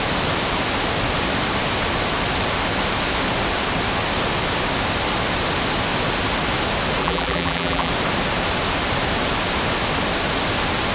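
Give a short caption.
TV static: a steady, even hiss, brightest in the treble, that never changes.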